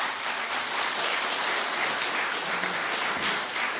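A hall full of delegates applauding steadily, adopting a motion by acclamation.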